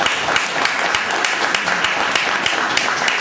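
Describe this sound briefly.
Audience applauding.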